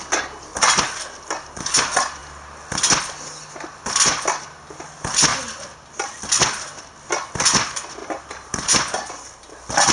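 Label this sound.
bike landing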